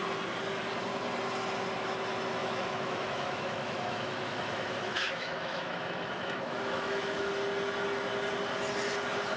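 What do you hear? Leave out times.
Scania V8 truck engine with a straight-piped exhaust running under way, heard from inside the cab.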